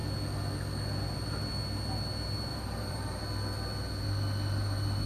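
CNC vertical milling machine taking a facing cut across a metal block with a 3-inch face mill: a steady machining sound with a constant high-pitched whine over a low hum.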